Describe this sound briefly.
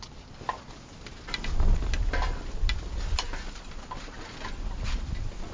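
A knife and utensils clicking and scraping on a plate in scattered sharp ticks.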